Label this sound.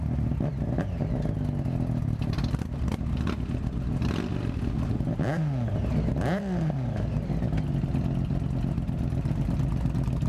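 motorcycle engine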